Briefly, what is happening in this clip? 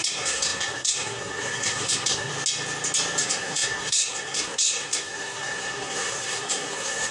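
Light metal taps on a motorcycle wheel rim, coming in irregular clusters of quick strikes, as the dent is worked out of the rim by hand. A steady engine-like hum runs underneath.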